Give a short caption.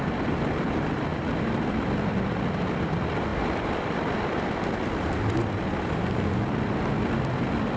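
A car driving through town, heard from inside the cabin: the engine runs steadily under a constant wash of tyre and road noise.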